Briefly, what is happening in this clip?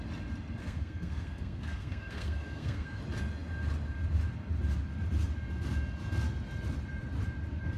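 Double-stack intermodal freight train rolling past a level crossing: a steady low rumble of wheels on rail.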